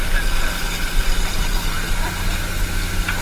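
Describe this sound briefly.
Steady low hum of the fishing boat's engine.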